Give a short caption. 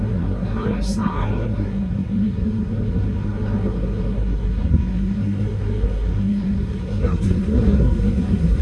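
Low, steady rumble of a motor vehicle engine running nearby, its pitch shifting a little now and then, with a few short high chirps over it.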